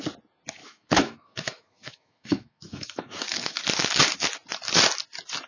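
Trading cards handled and set down with short sharp clicks, then the foil wrapper of a trading-card pack crinkling and tearing open for about two seconds, starting a little past the middle.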